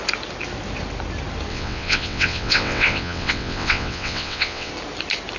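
Cat licking and lapping a Churu lickable treat from a squeeze tube: faint, irregular little clicks and smacks of the tongue and mouth.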